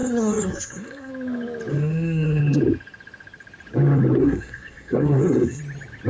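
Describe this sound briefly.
Lion roaring.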